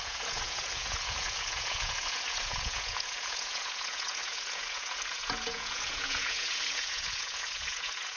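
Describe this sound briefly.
Tilapia frying in hot grease, a steady sizzle.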